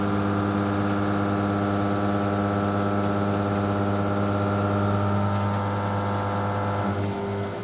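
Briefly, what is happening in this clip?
Walter M3024 heptagon face mill with six inserts finish-milling 42CrMo4 alloy steel on a CNC machining centre.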